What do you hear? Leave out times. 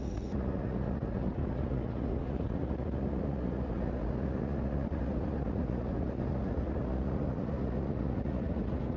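Steady rush of wind on the microphone of a 160 cc single-cylinder motorcycle held at high speed, with the engine's drone faintly underneath at a constant pitch.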